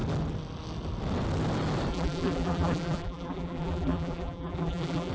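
Heavy wind buffeting on the onboard camera's microphone of a foam-board RC A-10 in flight, mixed with the hum of its twin electric-driven propellers. The rush dips briefly a little over halfway through.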